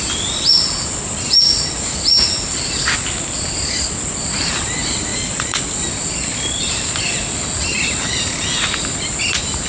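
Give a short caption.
Rainforest ambience: a steady high-pitched insect drone with scattered bird calls. Three short rising whistles.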